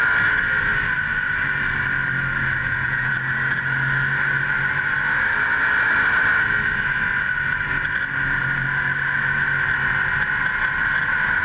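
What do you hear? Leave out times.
A modified race car's engine at racing speed, heard from a camera on its hood.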